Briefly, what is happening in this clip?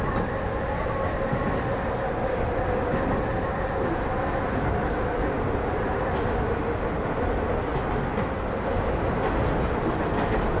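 Kanto Railway KiHa 310 series diesel railcar running, heard from just behind the driver's cab: a steady rumble of engine and wheels with a constant hum.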